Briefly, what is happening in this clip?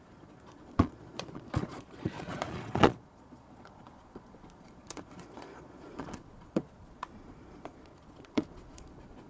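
Scattered clicks, knocks and scuffs of a small pneumatic mobility-scooter tyre being levered off its alloy rim by hand with plastic tyre levers.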